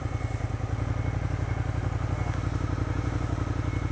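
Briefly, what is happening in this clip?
Suzuki Gladius 400's V-twin engine running steadily at low revs.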